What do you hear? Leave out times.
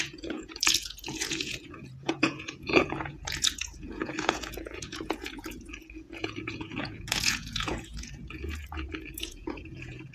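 Close-miked eating by hand: chewing and wet mouth smacks on mouthfuls of ghee rice (nasi minyak) and chicken in red chilli sauce, with sticky fingers squelching through the rice on the plate. It comes as frequent, irregular clicks and smacks.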